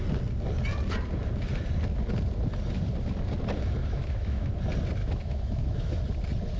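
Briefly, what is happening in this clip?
Wind buffeting the microphone of a mountain bike rider's camera while riding, a loud steady low rumble, with frequent scattered clicks and rattles from the bike on the rough trail.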